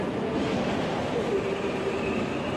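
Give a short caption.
NS class 186 TRAXX electric locomotive and its ICRm intercity coaches rolling past.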